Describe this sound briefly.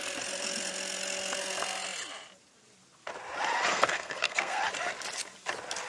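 Nikko RC toy tip truck driving.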